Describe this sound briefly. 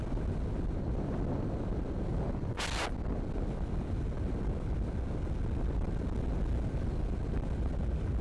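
Heavy wind buffeting on a helmet-mounted microphone, mixed with a motorcycle running along at road speed.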